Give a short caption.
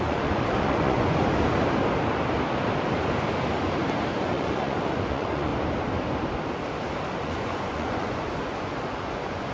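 Ocean surf washing onto a sandy beach.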